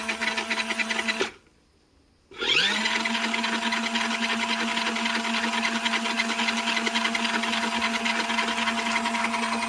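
Small electric motor of a mini portable washing machine driving its spin-dryer basket, running with a steady hum. It stops about a second in, spins back up with a rising whine a second later, and stops again near the end: the spin cycle stops and goes.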